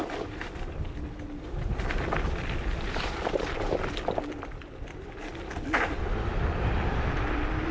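Electric scooter riding over rough asphalt: a constant low rumble of wind and tyres, with scattered rattling knocks as it goes over bumps. A faint motor whine comes and goes, then rises in pitch near the end as the scooter speeds up.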